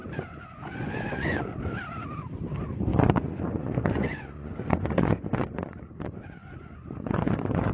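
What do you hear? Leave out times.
Wind buffeting the microphone in gusts on an open boat at sea.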